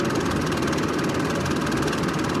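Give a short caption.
Film projector running.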